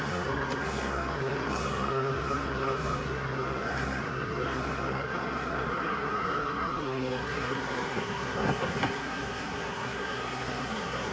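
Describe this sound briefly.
Mercury 85 hp outboard motor running steadily under way.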